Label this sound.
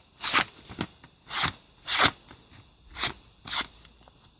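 knife cutting paper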